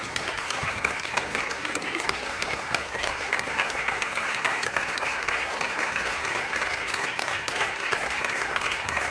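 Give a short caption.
Audience applauding, breaking out all at once and holding steady as dense, even clapping.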